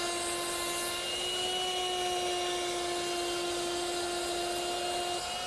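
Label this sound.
router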